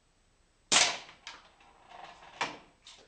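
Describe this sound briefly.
A single air gun shot at a homemade wooden reactive target.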